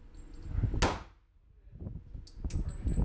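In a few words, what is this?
pistol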